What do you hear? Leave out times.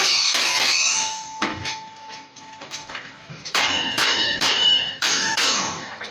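Gunfire on a cowboy action stage, with steel targets ringing after the hits.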